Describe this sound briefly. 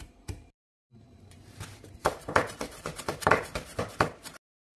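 Kitchen knife chopping rapidly on a wooden cutting board, mincing garlic and red chili: quick strikes in several bursts broken by short dead-silent cuts.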